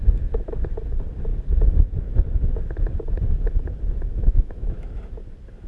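Strong, gusty wind buffeting the microphone, a heavy rumble that swells and eases, with many small ticks and rattles on top.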